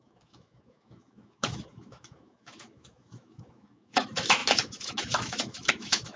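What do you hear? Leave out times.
A deck of Kipper oracle cards being shuffled.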